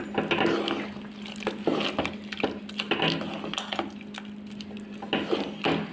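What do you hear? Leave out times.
Metal ladle clinking and scraping against the inside of a pressure cooker in irregular strokes as ground coconut paste is added and stirred into cooked vegetables, over a steady low hum.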